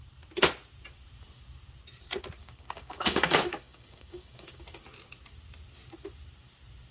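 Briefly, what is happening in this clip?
Hard plastic clicks and knocks of an upright vacuum's extension wand and hose being handled and fitted into their onboard holders, in irregular clusters with pauses between. The vacuum's motor is not running.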